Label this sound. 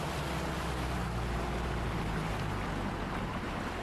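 boat motor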